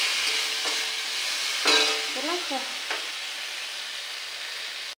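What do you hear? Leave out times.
Potatoes and spice paste sizzling in hot oil in a steel kadai while a metal spatula stirs and scrapes against the pan.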